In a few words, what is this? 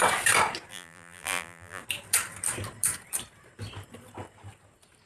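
dishes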